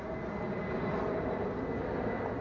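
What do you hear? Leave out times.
Softballs smacking into leather fielding and catcher's mitts as the ball is thrown around the infield: sharp pops a handful of times.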